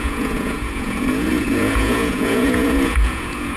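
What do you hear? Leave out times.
KTM dirt bike engine running hard on a trail ride, its pitch rising and falling over and over as the throttle is rolled on and off, with frequent low thumps.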